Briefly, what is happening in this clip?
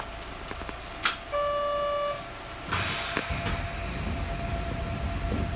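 Sanki Railway Hokusei Line 270-series train at departure, heard from inside the car: a few sharp clunks.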